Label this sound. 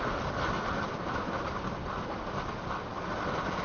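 wind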